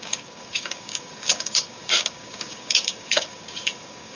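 Clear tape and cardboard being handled as tape is pressed onto a cardboard craft: light, irregular short clicks and rustles.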